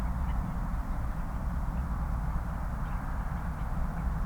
Moorlinse, Berlin Buch - near the pond, ambience
05:19 Moorlinse, Berlin Buch